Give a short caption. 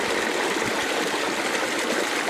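Water flowing steadily along a shallow earthen channel, a continuous even rush with no breaks.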